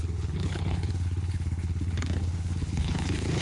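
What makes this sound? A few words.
dirt bike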